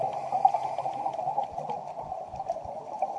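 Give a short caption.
Underwater ambience.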